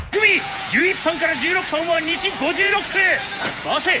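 A loud burst of noise cuts off suddenly just after the start. Then a voice speaks Japanese dialogue quietly in an anime soundtrack, in short phrases that rise and fall.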